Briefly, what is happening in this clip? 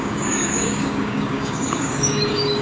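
Small birds chirping and singing, faint.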